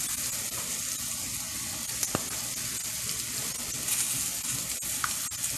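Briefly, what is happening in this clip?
Omelette of eggs, bitter melon and cheese frying in a nonstick pan: a steady sizzling hiss.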